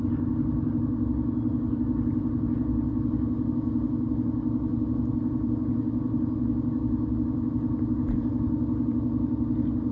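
A steady low mechanical hum over a rumble, unchanging throughout.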